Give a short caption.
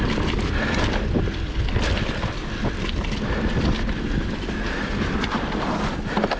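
Mountain bike riding fast down a leaf-covered forest trail: tyre noise over dry leaves and bumps, with frequent rattles and knocks from the bike, under wind noise on the microphone.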